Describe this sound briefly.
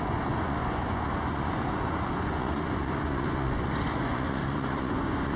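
An aircraft passing over.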